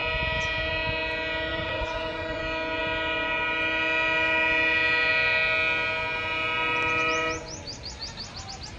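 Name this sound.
train horn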